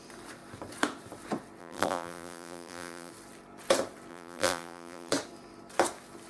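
A metal spoon stirring a wet muesli-and-berry mixture in a metal baking tray, knocking and scraping against the tray with sharp clinks roughly once a second.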